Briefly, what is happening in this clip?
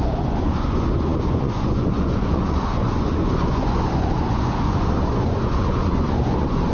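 Steady road noise of a car driving at highway speed: tyre rumble and wind rush, heavy in the low end.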